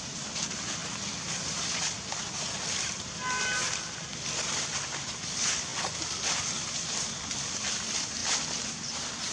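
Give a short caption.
Steady wind noise buffeting the microphone, a low rumble under a hiss, with scattered short crackles.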